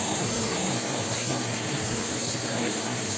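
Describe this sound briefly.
Steady rushing water noise, an even hiss with no separate drips, knocks or steps standing out.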